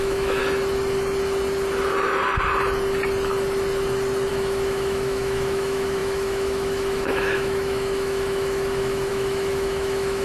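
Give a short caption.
Soft breaths of a person vaping an e-cigarette atomizer: faint drags.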